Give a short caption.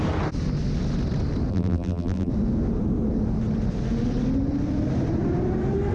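Superbike engines at highway speed, heard on board a moving sport bike through a steady rush of wind and road noise. The engine note holds level.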